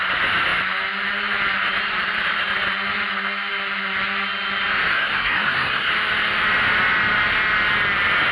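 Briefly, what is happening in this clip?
Small camera drone's electric motors and propellers whirring steadily as heard through its own onboard camera, with the pitch wavering slightly as it climbs and holds position.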